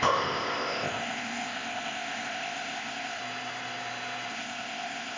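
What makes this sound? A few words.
electrical hum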